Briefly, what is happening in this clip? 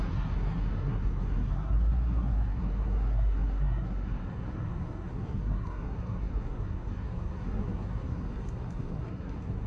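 Street traffic.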